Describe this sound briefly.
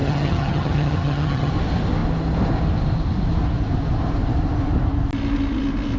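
Sound recorded by a bicycle dashcam while riding: steady wind and road noise.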